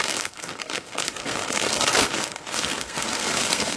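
Plastic poly mailer bag being torn open and crinkled by hand, with one short, loud rip a little past halfway.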